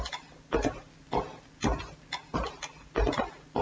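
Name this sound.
metronome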